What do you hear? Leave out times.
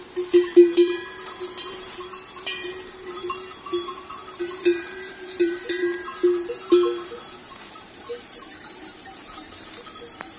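Metal bells on a grazing flock of sheep and goats clanking at irregular intervals as the animals move and feed.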